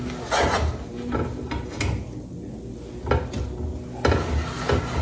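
A metal fork scraping and tapping against the bottom of a skillet as a stick of butter speared on it is rubbed around to melt it in the pan drippings. The strokes come at an irregular pace, with a few soft knocks.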